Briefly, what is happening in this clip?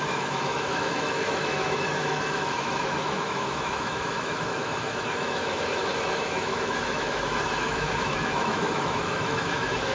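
Counter-rotating brush (CRB) carpet machine running as it is pushed over carpet, its two brushes spinning in opposite directions to agitate the carpet fibres. A steady motor hum with a whine over the brushing noise.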